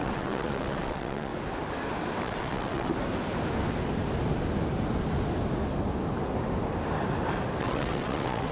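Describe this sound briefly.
Ocean surf breaking and washing up the beach: a steady rush of water noise.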